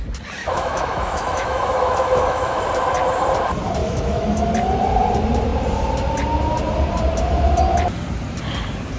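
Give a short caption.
BART commuter train riding, heard from inside the car.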